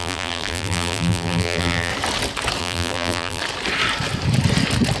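Bicycle being ridden up a steep climb: a continuous ride noise with scattered sharp clicks and rattles from the bike, and wind on the microphone.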